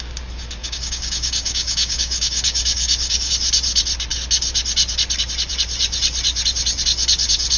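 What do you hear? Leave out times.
Marker nib rubbing on paper as an area is coloured in with quick back-and-forth strokes.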